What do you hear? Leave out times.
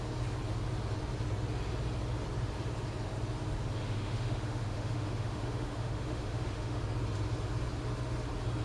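A steady low mechanical drone, even throughout, with faint light clicks and taps scattered over it.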